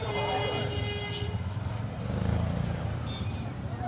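Busy street-market traffic: small motor-tricycle and tuk-tuk engines running close by, swelling about halfway through, with a vehicle horn held for about a second and a half at the start and people's voices.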